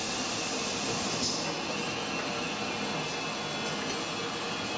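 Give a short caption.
Paper napkin folding machinery running steadily, a continuous mechanical clatter with a steady high whine.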